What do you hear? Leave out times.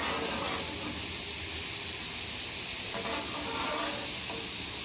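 Beaten eggs sizzling as they are poured onto a hot flat-top griddle slick with beef tallow and oil.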